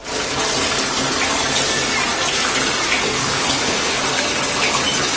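Shower running, its spray hissing steadily onto the tub and tile, starting suddenly just after the opening moment. A dull thump near the end.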